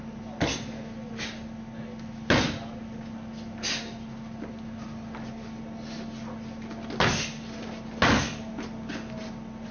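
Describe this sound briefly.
Martial-arts kicks slapping against hand-held paddle targets: about a dozen sharp, irregularly spaced strikes, some in quick pairs.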